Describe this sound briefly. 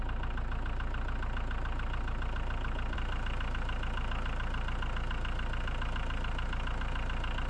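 Case IH Farmall compact tractor's diesel engine idling steadily, running as the donor vehicle for a jump-start through jumper cables.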